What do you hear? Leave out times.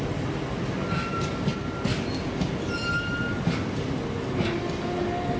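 Freight train rolling by, its wheels clicking irregularly over rail joints.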